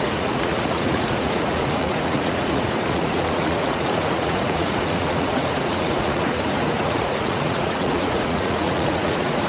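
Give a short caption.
Little stream pouring over a low rock cascade: a steady rushing wash of water.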